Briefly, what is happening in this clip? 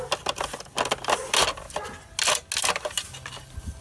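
Plastic parts of a dog puzzle toy clicking and clattering as a small dog noses and paws at it.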